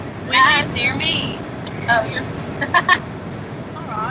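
Steady road noise inside a moving car's cabin, with women's high, wavering voices over it without clear words, loudest about half a second in, and a couple of short sharp sounds near the end.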